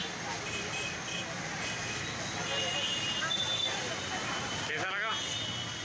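Indistinct voices talking over steady background noise, with one voice wavering sharply in pitch about five seconds in.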